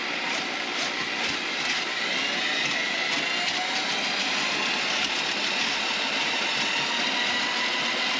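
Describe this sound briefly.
Knocks and clatter of things being handled under a kitchen sink.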